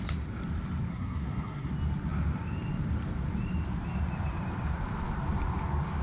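Steady low rumble of handling and wind noise on a handheld camera as it is carried over dry grass and leaves. A faint, continuous high-pitched whine runs underneath, and there are two sharp clicks about half a second apart near the start.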